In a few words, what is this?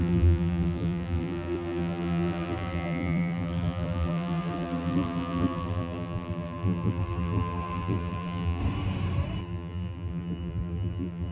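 train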